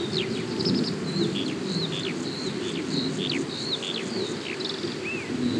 Aufgenommen an einem frühen, leicht windigem, sonnigem Sommerabend.
Eine Gruppe von quirligen kleinen Vögeln fliegt spielerisch und piepsend über das Kornfeld während der Klang eines hoch fliegenden Flugzeuges die Landschaft durchzieht.Der Wind bewegt leicht die Blätter der nahe liegenden Bäume und die Getreideköpfe. Die Klänge der Grillen kommen und gehen mit den Windbewegungen.
Recorded at an early mild windy, but sunny summer evening. Some vivid small birds playful fly across the field chirping, while the sound of a high flying plane crosses the landscape. The wind softly moves the leaves of some nearby trees and the ears of the wheat. The sounds of the crickets come and go with the wind waves.
4 August 2012, 18:30